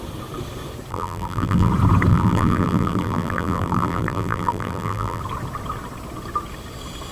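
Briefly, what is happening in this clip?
Scuba diver breathing through a regulator underwater.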